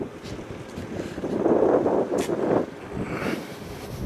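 Wind buffeting the microphone in a rough, uneven rumble, rising to a stronger gust in the middle.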